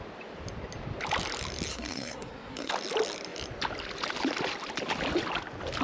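Hooked brown trout thrashing at the surface of a creek, in a run of irregular splashes starting about half a second in, over the steady wash of flowing water.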